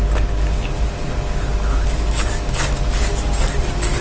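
Light clicks and scrapes of small metal parts being handled: a threaded spacer and a length of threaded rod being fitted together by hand, the clicks coming more often in the second half.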